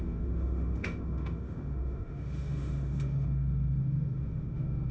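Steady low rumbling hum in a workshop, with a few faint light clicks of a small steel square being set against the grinder's steel platen.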